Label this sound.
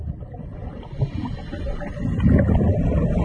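underwater water noise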